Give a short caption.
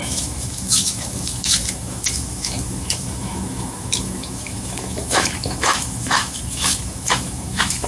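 Close-miked mouth sounds of someone eating soft oat fufu with bitterleaf soup.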